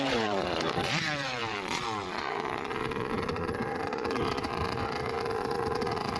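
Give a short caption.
Taylor RC 55cc two-stroke engine in a Losi 5ive-T 2.0 RC truck revving up and down over and over as it is driven, the pitch constantly rising and falling.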